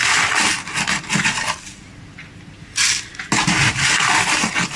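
Spoonfuls of salt being scooped and tipped into a pot of dry onion skins: gritty scraping and rustling in a few bursts, with a short pause near the middle.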